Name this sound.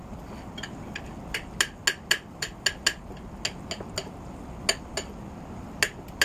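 knife on plate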